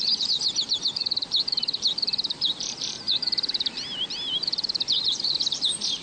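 Birds singing a morning chorus: continuous high chirps and fast trills of rapidly repeated notes, with a few whistled notes sliding up and down.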